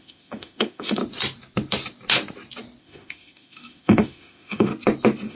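Plastic back cover of a small Cube X3 mini wireless speaker clicking into place in several sharp snaps, the loudest about one and a half and two and a half seconds in. About four seconds in come a few duller knocks as the plastic speaker is turned over and set down on a table.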